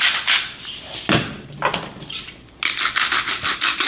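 Hand-twisted salt and pepper grinders grinding in quick rasping clicks, with a single knock about a second in and a second run of grinding starting about three seconds in.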